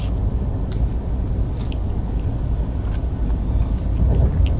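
Steady low rumble of a moving passenger train heard inside the coach, with scattered light clicks and chewing sounds close to the microphone as someone eats.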